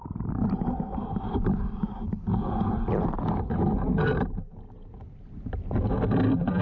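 Muffled underwater sound from a GoPro in its waterproof housing, submerged on a pole: water churning and bumping, with scattered knocks as the pole pushes against the rocks. It starts abruptly as the camera plunges in and stops as it is lifted out at the end.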